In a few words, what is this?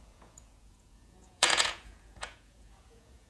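model parts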